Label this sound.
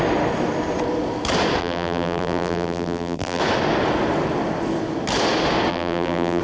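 marching boots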